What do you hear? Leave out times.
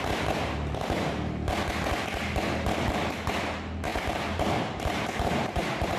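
A long string of firecrackers going off in rapid, continuous crackling pops, with a few short breaks.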